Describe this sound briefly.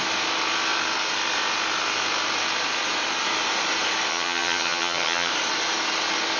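Machine spindle running at a steady speed, turning a grinding stone against the oil-flooded face of an automatic transmission bell housing: an even, unbroken whirring grind with a constant hum.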